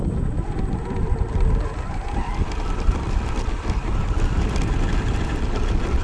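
Onboard sound of a Traxxas X-Maxx electric RC monster truck driving over loose gravel: wind buffets the microphone and the tyres run over stones. The brushless motor's whine climbs in pitch about two and a half seconds in as the truck picks up speed, then holds steady until near the end.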